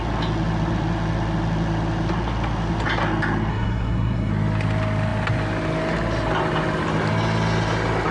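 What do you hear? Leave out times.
JCB mini excavator's diesel engine running steadily while the boom and bucket are worked, with scattered metallic clanks and knocks from the arm and bucket.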